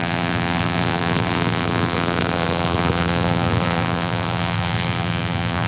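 A faint, low, pulsing engine drone that swells to its loudest about halfway through and then fades, with a string of faint, high, short chirps in the first half.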